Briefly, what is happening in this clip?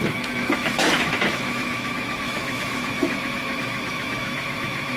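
Anycubic Kossel delta 3D printer running its print moves: a steady machine whine from its stepper motors.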